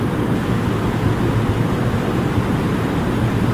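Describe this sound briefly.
Steady cabin noise of a McDonnell Douglas MD-82 climbing out after takeoff: the even rush of airflow and the drone of its rear-mounted Pratt & Whitney JT8D turbofans, heaviest in the low end with a low hum underneath.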